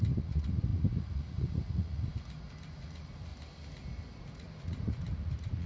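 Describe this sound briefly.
Distant Airbus A320 jet engines whining steadily, with gusty wind rumbling on the microphone.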